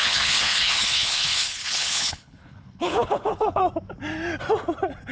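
Pressurised air hissing loudly out of an inflatable stand-up paddleboard's open valve as the pump hose comes off. The valve was left open while pumping, so the air escapes until the hiss cuts off suddenly about two and a half seconds in.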